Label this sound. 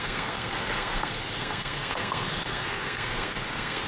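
ambience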